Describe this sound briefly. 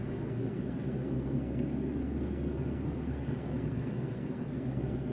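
Steady low engine drone with road noise, heard from inside a moving vehicle's cab.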